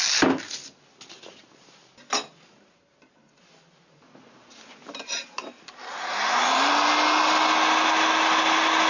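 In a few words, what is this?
heat gun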